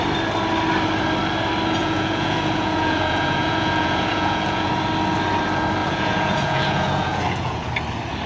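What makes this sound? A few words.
tractor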